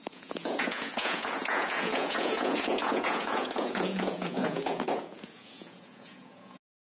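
A small group of people clapping their hands, a dense patter of claps that builds for a few seconds and then dies away.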